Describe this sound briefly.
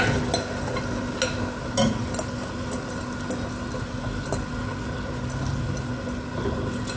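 Onions, garlic and herbs sizzling faintly in butter in a pot while washed rice is tipped and scraped in from a glass bowl, with scattered light clicks and taps.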